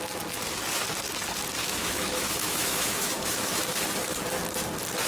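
Rustling and handling noises of a person moving among plastic-bagged clothes, over a steady hiss, with a sharp rustle or knock about a second in and another near the end.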